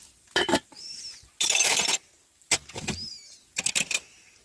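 Metal lid being put on a cooking pot: several short clanks and scrapes of the lid against the rim, the loudest a scrape about one and a half seconds in.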